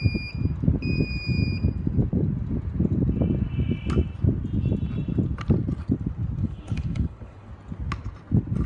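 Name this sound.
multimeter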